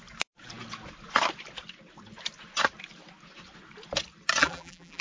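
Plastic knife clicking and scraping against a ceramic plate while diced raw fish is stirred, about seven sharp clicks at uneven intervals, over faint lapping water.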